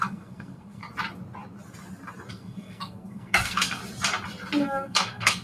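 Steam iron pushed over a sheet of coffee-dyed paper, with light knocks and scrapes. About three and a half seconds in, louder paper rustling as the pressed sheet is picked up and handled.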